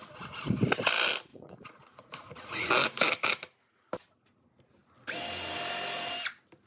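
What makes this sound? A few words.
power drill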